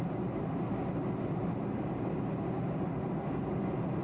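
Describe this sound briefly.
Steady cabin drone of a Boeing 747-400 in flight: the roar of its General Electric CF6-80C2 turbofan engines and rushing airflow, heard from a window seat beside the wing, with a faint steady whine in it.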